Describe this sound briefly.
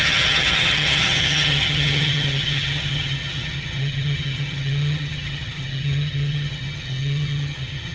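Snowmobile engine running under way.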